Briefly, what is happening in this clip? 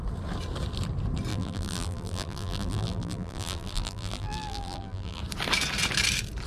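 Stray cats eating from a steel dish: many small lapping, chewing and clicking sounds against the metal, over a low rumble of wind on the microphone.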